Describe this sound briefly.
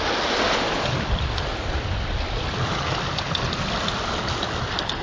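River water washing and lapping against the bank in swells that come and go, with wind rumbling on the microphone.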